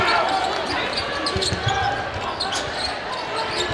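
Arena sound of a basketball game in play: a ball being dribbled on the hardwood court, with several separate thumps, over the murmur of crowd voices.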